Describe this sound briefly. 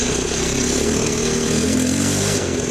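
Linhai 300cc 2x4 ATV's single-cylinder four-stroke engine running steadily as the quad rides along a dirt trail.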